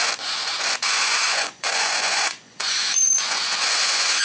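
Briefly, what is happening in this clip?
High-voltage arc from a flyback-transformer supply of up to 20 kV, fed without its capacitor, sizzling in several loud hissing bursts that break off and restart as it is drawn to a xenon flash tube.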